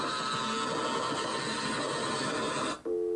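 Motorcycles running on the road, heard as a dense rush of engine and wind noise that cuts off abruptly about two and a half seconds in, followed by a brief low pitched tone.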